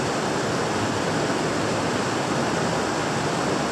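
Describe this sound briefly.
Steady rushing of creek water flowing into and through a culvert.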